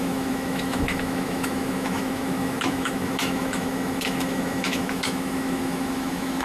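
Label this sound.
computer keyboard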